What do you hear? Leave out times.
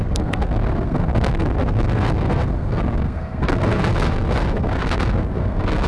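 Strong wind buffeting the microphone on a moving ferry's open deck, a loud steady rumble with a flag flapping close by and snapping now and then; the ship's engine and wake run underneath.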